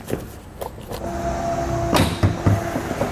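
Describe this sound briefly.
Taillight assembly on a 2019 Ford Escape being pulled straight out of the body.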